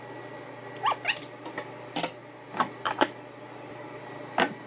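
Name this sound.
cooking pan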